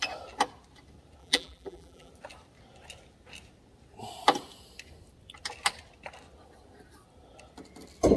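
Scattered light metallic clicks and taps of an Allen wrench being worked in a golf cart roof-strut screw, coming at irregular intervals. Near the end comes a louder knock.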